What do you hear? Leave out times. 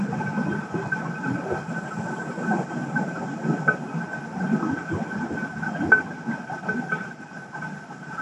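Underwater ambient noise recorded on the seabed through a camera housing: a steady low rumble with a constant high tone over it and scattered small clicks and ticks.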